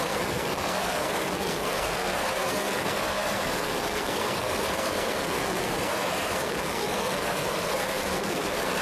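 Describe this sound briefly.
A steady wash of rushing, rain-like noise with faint held tones beneath it, as in an ambient noise track.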